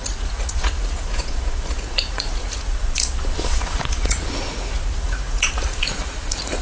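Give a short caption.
Close-miked chewing and mouth sounds of someone eating dolma (stuffed vine leaves and stuffed vegetables), with many small clicks and smacks scattered throughout.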